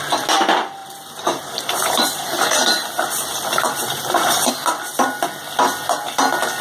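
Perforated steel skimmer clinking and scraping against a steel pot while stirring sugar syrup: irregular sharp metallic knocks, some ringing briefly. One knock comes first, then a short lull, then frequent knocks, several a second.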